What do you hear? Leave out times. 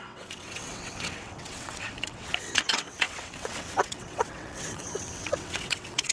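Irregular metal clinks and knocks as the old alternator of a 2002 Toyota Camry is worked loose and lifted out of the engine bay.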